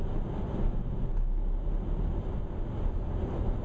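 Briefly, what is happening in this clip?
Steady road noise of a moving car: engine and tyre hum on a wet, slushy road.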